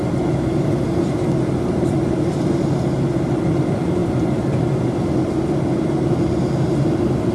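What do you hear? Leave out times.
Steady jet engine and airflow noise inside an airliner cabin, a loud, even low rumble heard from a window seat beside a wing-mounted turbofan engine in flight.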